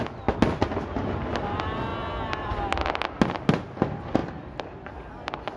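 Aerial fireworks shells bursting in a quick, irregular string of sharp bangs, at times several a second.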